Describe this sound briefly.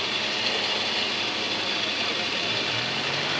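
Off-road 4x4 vehicle running along a track: a steady wash of engine and tyre noise.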